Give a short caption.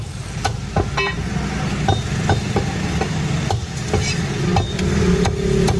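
Heavy steel cleaver chopping raw chicken on a wooden log chopping block: repeated sharp chops at an uneven pace. A steady traffic rumble runs underneath.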